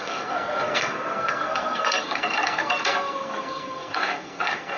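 Steel rod of a screw press sliding and turning in a new camshaft bushing of a cast-iron D115 engine block: metal scraping with a faint ringing squeal and a few sharp clinks, about one, two and three seconds in.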